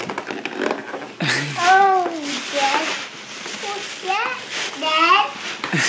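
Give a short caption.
A toddler's high voice babbling and exclaiming, with bursts of wrapping paper crinkling and tearing.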